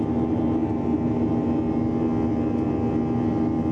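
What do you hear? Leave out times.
Airliner cabin noise: the steady, loud drone of the jet engines and rushing air, with several unchanging hum tones.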